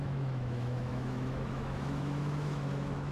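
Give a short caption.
Jet ski engine running under throttle at speed, with water spray hissing off the hull and wind buffeting the microphone.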